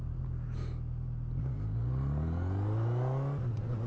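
Honda CB1000R's inline-four engine accelerating through the gears. Its pitch holds steady, drops at a gear change about one and a half seconds in, climbs steadily and drops again at the next gear change about three and a half seconds in.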